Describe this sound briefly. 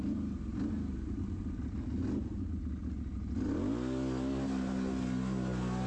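ATV engine running.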